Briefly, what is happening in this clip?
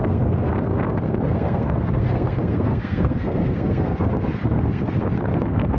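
Whirlwind winds and wind-driven rain: a loud, steady rush, with gusts buffeting the microphone.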